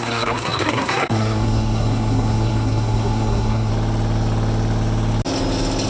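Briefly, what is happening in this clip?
Fishing boat's engine running steadily.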